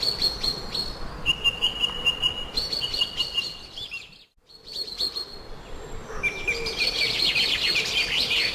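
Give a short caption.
Birds chirping and trilling.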